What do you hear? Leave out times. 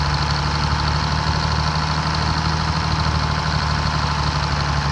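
Old truck engine serving as a sawmill's power unit, running at idle.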